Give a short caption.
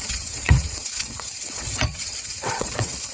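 Hatchet chopping into a wooden plank.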